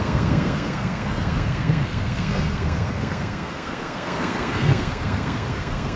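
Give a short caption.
Sea waves washing in and breaking against a rocky shoreline, rising and falling in surges, with wind buffeting the microphone.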